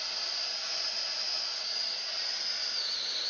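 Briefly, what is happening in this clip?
Acetylene brazing torch flame burning with a steady, loud hiss and a high whistle, while copper pipe is brazed.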